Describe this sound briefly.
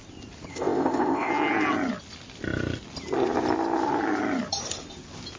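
Cattle mooing over and over: about seven long, loud moos, each sliding down in pitch, with short gaps between them.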